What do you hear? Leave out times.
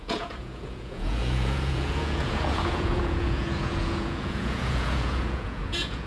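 Car driving along a town street.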